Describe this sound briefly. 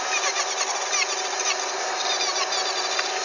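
Angle grinder with a sanding disc on a rubber backing pad, running steadily and sanding carved wood: a constant motor whine under the rough rasp of the disc on the wood.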